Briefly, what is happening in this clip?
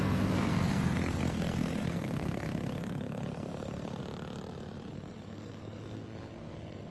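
Engines of several racing go-karts running around the track.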